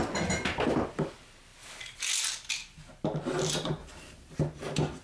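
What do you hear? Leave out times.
Oak baluster rails and a quick-grip bar clamp being handled on a wooden workbench: irregular wooden knocks, clicks and scraping as the glued pieces are pressed together and the clamp is fitted and tightened.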